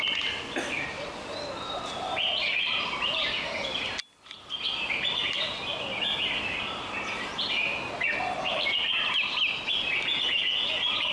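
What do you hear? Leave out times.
Caged songbirds singing and chirping almost without pause, several phrases overlapping.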